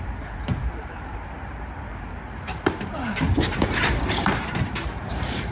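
Platform tennis paddles hitting the ball in a rally: a few sharp pops in the second half, the loudest about four seconds in, with players' voices.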